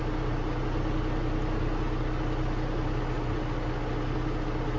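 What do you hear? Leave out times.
Steady hum of a vehicle engine idling, an even drone with a constant low pitch.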